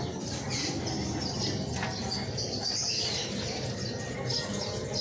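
White feeder mouse squeaking, several short high-pitched squeaks, as a reticulated python bites and constricts it.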